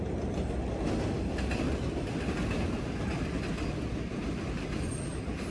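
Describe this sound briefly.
New York City Subway 7 train of R188 cars running along the elevated Flushing Line, wheels clacking over the rail joints.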